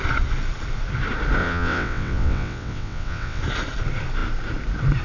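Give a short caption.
Snowboard sliding and carving over snow, its edge hissing and scraping in swells with each turn. Wind rumble runs on the helmet-camera microphone beneath it.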